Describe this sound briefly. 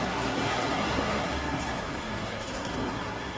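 Scania fire engine's siren sounding as it passes: one slow wail that rises and falls.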